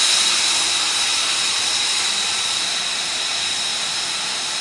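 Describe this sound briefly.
F-35B's F135 turbofan jet engine at taxi power.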